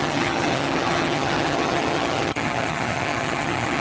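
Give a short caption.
Britânia Mega Turbo 130 W electric fan running at speed: a steady rushing of air with a faint motor hum.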